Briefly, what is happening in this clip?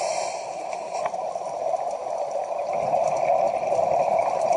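Scuba diver's regulator breathing underwater.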